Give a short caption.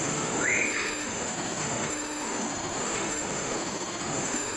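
Rainforest insects buzzing steadily, with a faster pulsing chirp above the drone throughout. Birds call over it.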